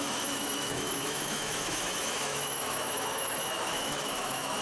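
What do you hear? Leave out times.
Dyson DC15 The Ball upright vacuum cleaner running steadily with a high whine as it is pushed over carpet.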